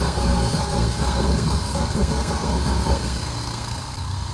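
Engine of a drain-cleaning machine running steadily, with a rushing hiss over a low rumble. About three and a half seconds in, the rumble eases and the sound gets a little quieter.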